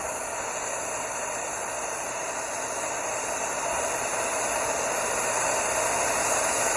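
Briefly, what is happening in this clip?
Propane torch burning with a steady hiss, its flame heating a ball bearing so that it expands enough to slip onto a chilled shaft.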